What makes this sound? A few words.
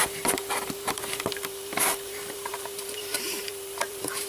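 handling noise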